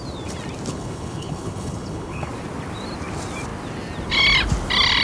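Animal calls: faint short chirps, then three loud calls in quick succession about four seconds in, the second followed by a short falling sound.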